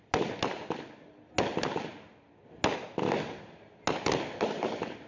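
Aerial fireworks going off in rapid succession: about a dozen sharp bangs in small clusters, each trailing off in a short crackle and echo.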